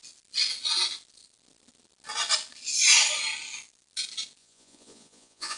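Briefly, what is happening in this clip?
A craft knife blade drawn through a block of dry floral foam in separate strokes, each a crisp scratching crunch with silence between.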